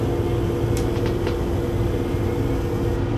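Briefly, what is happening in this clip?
Cab noise of a Siemens EuroSprinter electric locomotive under way: a steady hum over the low rumble of running on the track.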